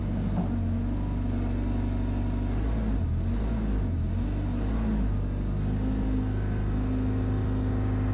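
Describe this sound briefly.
Broderson IC-35 carry deck crane's engine running steadily while its hydraulic controls are worked to lower the boom.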